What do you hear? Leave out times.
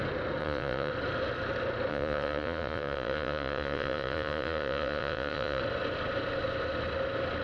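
Yamaha Factor 150 motorcycle's single-cylinder four-stroke engine running at a steady cruise under a continuous rushing of wind and road noise.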